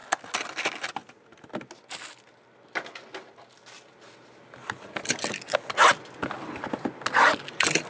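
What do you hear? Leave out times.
Plastic shrink-wrap being torn and crinkled off a trading-card box in repeated crackling bursts.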